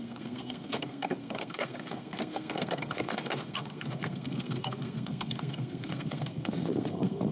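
Irregular plastic clicks and taps as a VW Passat B7 headlight assembly is handled and fitted back into the car's front end.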